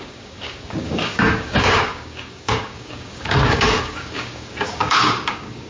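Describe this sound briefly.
Metal tongs knocking and scraping on the pan of a portable tabletop gas grill as thin slices of beef are turned: a string of short clatters and scrapes.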